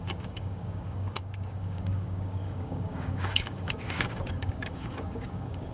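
Scattered light metallic clicks and taps of a long thin screwdriver prying at a plastic wiring connector on an alternator, over a steady low hum.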